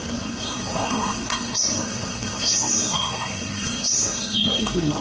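A bird calling in the forest: short high chirps, each with a falling tail, repeated about once a second. There is one sharp click about one and a half seconds in.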